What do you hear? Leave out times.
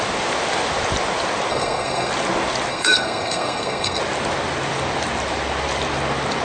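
Metal spoon clinking against a white ceramic bowl while stirring noodles.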